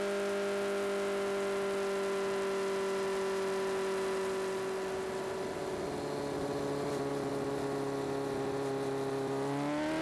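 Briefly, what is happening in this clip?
Honda CBR1100XX Super Blackbird's inline-four engine running loud through a Takkoni exhaust with straight pipes in the mufflers, heard from under the seat while riding.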